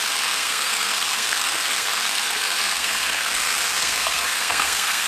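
Gochujang-marinated pork sizzling steadily in a hot frying pan, with a few faint ticks of chopsticks moving the meat in the second half.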